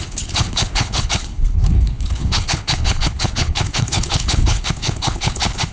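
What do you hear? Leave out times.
Airsoft rifle firing on full auto.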